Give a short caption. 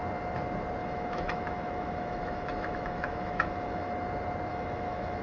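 A few soft clicks of computer keys as a filename is edited.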